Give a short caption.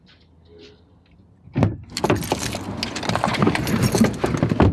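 A person getting into a car's driver's seat.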